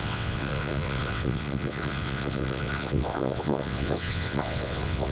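Tractor's diesel engine running as it drives along: a steady low drone with rapid, uneven exhaust beats.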